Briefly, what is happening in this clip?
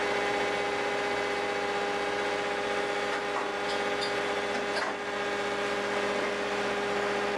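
A fire engine's motor running steadily.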